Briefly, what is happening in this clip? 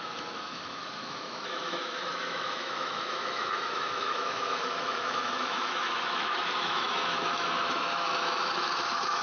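Diesel engine sound from a DCC sound decoder, played through the small onboard speaker of a Triang OO-gauge dock shunter, with the rattle of model wagons running on the track. It grows steadily louder as the loco draws near.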